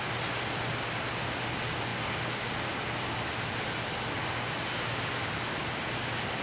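Steady hiss of a row of flat-fan spray nozzles spraying water onto a spray pattern distribution table, with a low steady hum underneath.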